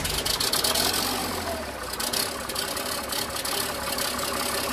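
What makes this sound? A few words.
diesel engine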